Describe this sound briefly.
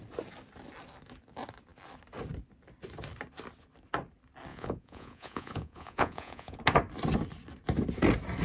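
A CD album's paper and plastic packaging handled by hand: irregular rustling, scraping and light tapping.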